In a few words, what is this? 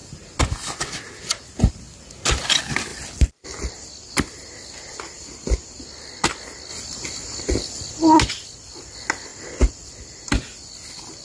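chopping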